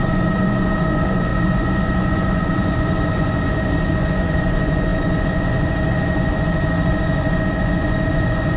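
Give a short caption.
Helicopter's turbine engine and rotor running as it lifts off and climbs away: a steady high whine over a heavy low rumble.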